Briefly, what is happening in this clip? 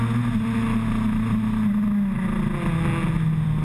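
2008 Suzuki Hayabusa's 1340 cc inline-four engine heard from a camera mounted on the bike.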